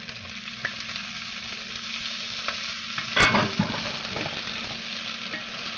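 Bell peppers sizzling in hot oil in a stainless steel skillet over medium-high heat, stirred with a wooden spoon that scrapes the pan. One sharp knock about halfway through.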